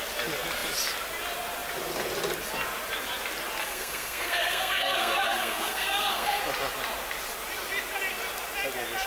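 Field-level sound of a football match: players shouting and calling to each other on the pitch, loudest about four and a half seconds in, with a sharp ball kick just after the start.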